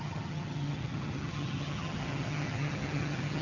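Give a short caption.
Road traffic of motorbikes and a car.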